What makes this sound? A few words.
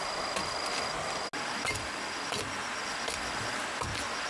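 knocks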